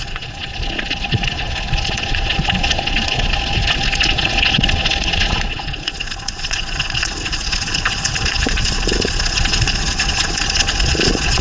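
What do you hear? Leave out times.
Underwater ambience over a coral reef: a steady muffled water hiss speckled with many small clicks and crackles.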